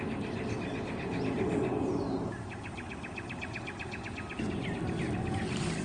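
Outdoor backyard ambience: birds chirping, with a rapid trill of short chirps at about ten a second and a few brief falling whistles, over a steady low background noise.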